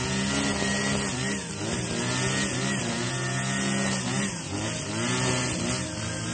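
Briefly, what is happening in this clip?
45 cc two-stroke brush cutter running at cutting speed with its nylon line head slicing through thick grass.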